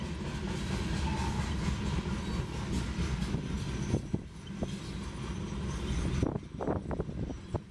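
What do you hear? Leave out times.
Freight train's covered hopper cars rolling past at a grade crossing: a steady rumble with wheels clattering over the rail joints.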